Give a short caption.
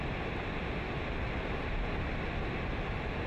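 Steady rush of Kaieteur Falls, a very large single-drop waterfall in high flow, its water plunging into a mist-filled gorge.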